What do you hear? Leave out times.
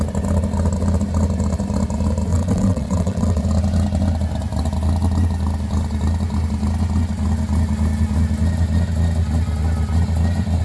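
Supercharged V8 of a 1967 Chevy II SS idling steadily with a deep exhaust rumble.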